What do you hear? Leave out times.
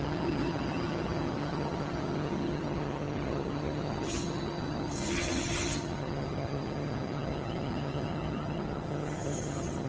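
Gold Coast G:link light-rail tram (Bombardier Flexity 2) running slowly through a curve, with a steady rumble and motor hum.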